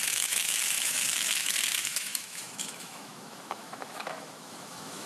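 Hundreds of wooden spring mousetraps snapping off in a chain reaction: a dense crackle of snaps that thins out after about two and a half seconds, followed by a few scattered single snaps.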